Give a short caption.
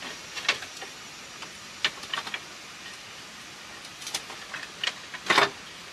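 Bamboo poles knocking and clattering as they are handled and fitted, in scattered sharp knocks.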